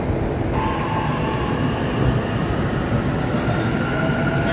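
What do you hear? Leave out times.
Electric train running through a station: a steady rumble of wheels and motors.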